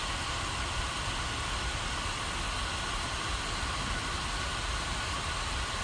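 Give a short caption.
Steady white noise for lulling a baby to sleep: an even rushing hiss over a deep rumble, with a few faint steady tones, like a running engine or motor, and no change in level.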